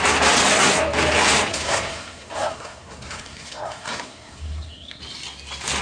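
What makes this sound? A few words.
plastic bag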